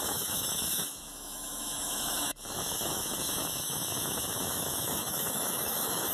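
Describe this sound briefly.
Plasma torch of an ESAB Crossbow HD CNC cutting table cutting steel plate: a loud, steady hiss.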